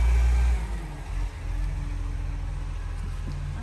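Garbage truck engine running: a loud low rumble that drops away about a second in, leaving a steadier, quieter drone.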